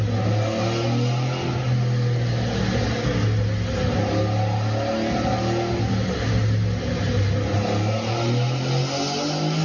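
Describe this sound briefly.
Three-rotor rotary engine in a tuned Mazda RX-7 running loudly at a steady speed.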